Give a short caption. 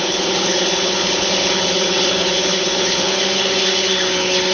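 Several Kioritz SRE3600 36cc two-stroke brush cutter engines idling together in a steady drone.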